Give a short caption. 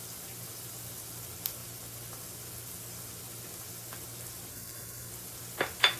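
Onions and tomatoes with oyster sauce sizzling steadily in a frying pan while a slotted spatula stirs them.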